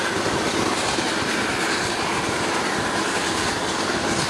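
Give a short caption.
Excursion train's passenger coach rolling along the track, heard from an open window: steady wheel-and-rail noise.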